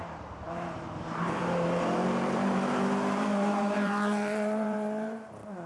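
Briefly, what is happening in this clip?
Historic rally cars running flat out on a snowy forest stage: loud engine notes climb in pitch and drop back sharply at each gear change, several times over, as one car pulls away and the next comes up.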